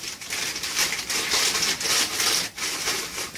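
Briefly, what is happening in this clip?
Clear plastic bag crinkling and rustling in the hands as it is worked open.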